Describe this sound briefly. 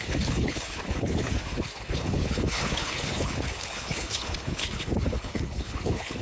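Wind rushing over the microphone and water washing along the hulls of a Hobie 16 catamaran under sail.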